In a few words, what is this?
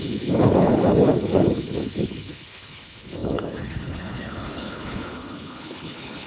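wind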